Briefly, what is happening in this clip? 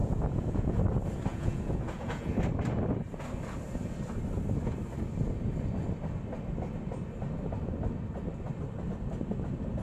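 Passenger express train's coach wheels running on the track, heard from the coach doorway: a steady rumble with clickety-clack over the rail joints.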